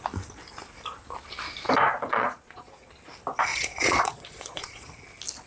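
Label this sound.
eating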